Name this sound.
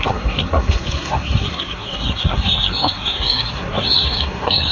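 chicken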